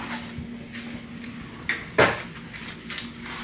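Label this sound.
clicks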